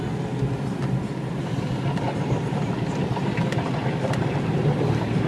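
Car interior noise while driving through standing floodwater: a steady low drone of engine and road, with the wash of water under the tyres. A couple of light ticks come about three and a half seconds in.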